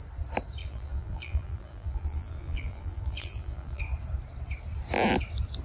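A steady, high-pitched drone of insects, with a few faint chirps and clicks. One brief, louder noise about four and a half seconds in.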